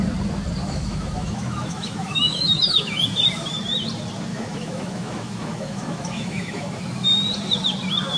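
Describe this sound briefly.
Oriental magpie-robin singing.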